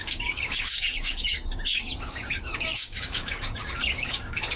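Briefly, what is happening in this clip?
Birds in a chicken and pigeon shed chirping and squawking: a dense, continuous chorus of short high calls.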